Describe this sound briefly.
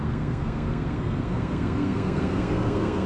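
Busy city road traffic running steadily: engines hum under the hiss of tyres.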